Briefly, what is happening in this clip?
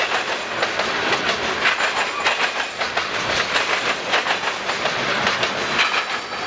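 Freight train cars, covered hoppers and tank cars, rolling past with a steady clickety-clack of steel wheels over rail joints and the crossing's diamond.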